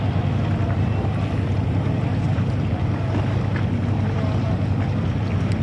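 Steady low rumble of wind on the microphone at the open water's edge, unchanging in level, with a few faint brief sounds over it.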